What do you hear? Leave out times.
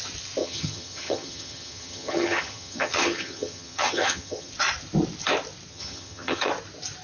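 Spatula stirring and tossing cooked vermicelli upma in a nonstick frying pan.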